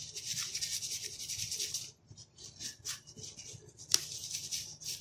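A paper tissue rubbing on a laptop's processor, scrubbing off old dried thermal paste: a steady dry rubbing for about two seconds, then shorter separate strokes with a small click about three and a half seconds in.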